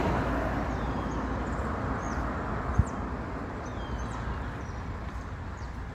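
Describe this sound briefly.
A car passing along the street.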